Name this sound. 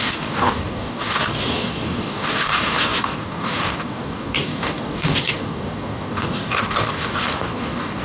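pouring water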